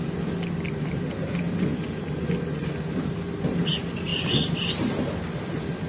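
Cat lapping milk from a plastic cup, faint and rapid. About four seconds in, three short high-pitched chirps sound within a second, the loudest thing heard.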